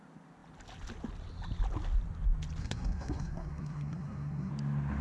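Smallmouth bass splashing at the surface and water sloshing as the fish is hand-lined in, with irregular sharp splashes and clicks. From about two seconds in, a low steady motor-vehicle engine hum grows steadily louder as it approaches.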